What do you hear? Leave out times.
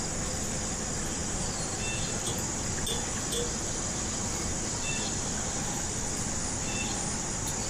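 Crickets trilling in a steady, high, continuous chirr, with scattered short chirps over it.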